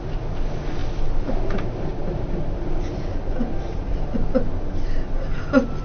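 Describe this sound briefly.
Indistinct murmur of several voices in a room, with short broken voice sounds scattered through it over a low steady hum.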